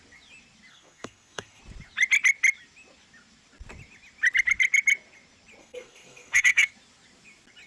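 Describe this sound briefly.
Young yellow-vented bulbul calling.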